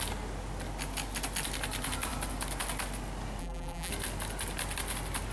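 Typing on the newly replaced keyboard of an Asus Eee PC Seashell netbook: quick, uneven key clicks as the keys are tested one by one, with a short pause about halfway.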